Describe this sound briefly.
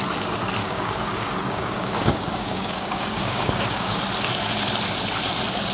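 Water from a hose gushing into a yarn dyeing machine's vessel and splashing over the polyester yarn packages as the machine is filled, a steady rush of water. A few short sharp knocks are heard along the way.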